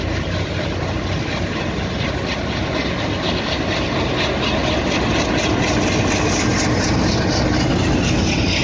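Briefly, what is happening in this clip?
An ALCO diesel freight locomotive's engine chugging as it pulls away, growing louder as it passes, with the freight wagons' wheels clicking over the rail joints.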